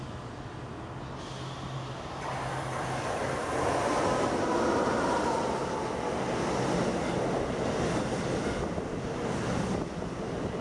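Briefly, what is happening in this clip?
NJ Transit train of Bombardier bi-level coaches, led by an ALP-46A electric locomotive, rolling into the station and past.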